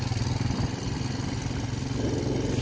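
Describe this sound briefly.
Quad bike engine running steadily as the bike is driven along.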